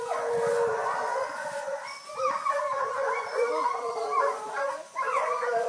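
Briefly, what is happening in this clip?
A pack of hounds baying and howling together, several voices overlapping in long, wavering cries.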